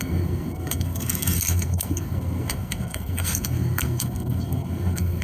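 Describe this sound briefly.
Small metal tweezers clicking and scraping against the iPad 2's metal frame and shielding as the Wi-Fi antenna cable is pulled out: irregular sharp clicks and short scrapes.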